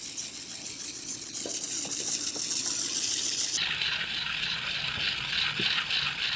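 A freshwater mussel shell being rubbed in quick circles on a flat stone, grinding a hole through it. It makes a steady, rapid, gritty scraping whose tone drops somewhat about three and a half seconds in.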